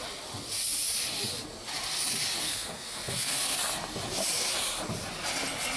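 Small steam tank locomotive approaching slowly, its steam hissing out in strong bursts about once a second, in time with the cylinder strokes.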